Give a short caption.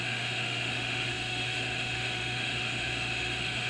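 Steady background hum of a small room: a low, even machine hum with a faint hiss over it, unchanging and with no distinct events.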